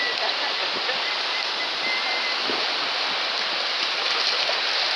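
Small surf waves washing in over a flat sandy beach, a steady rushing hiss of water without a break.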